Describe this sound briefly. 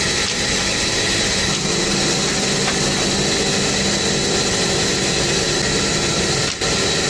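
Steady workshop machinery noise.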